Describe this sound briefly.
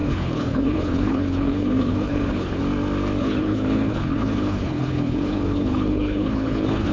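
Race quad's engine running hard, its pitch rising and falling repeatedly as the throttle is worked and gears change.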